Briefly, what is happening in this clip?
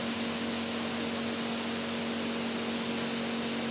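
High-pressure water jets from an automatic touchless motorcycle wash's overhead spray arm hissing steadily onto a motorcycle as the arm swings around it, over a steady mechanical hum.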